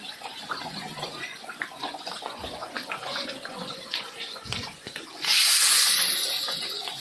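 Masala gravy for a rohu fish curry simmering at the boil in an iron kadhai over a wood-fired mud stove, with many small bubbling pops. About five and a half seconds in, a sudden loud hiss starts and fades away over the next two seconds.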